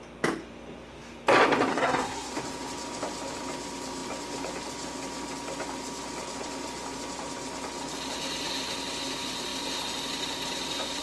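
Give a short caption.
Metal lathe started with a clunk, its motor and spindle running steadily while a boring bar takes a thread-chasing pass inside the bore of a four-jaw chuck.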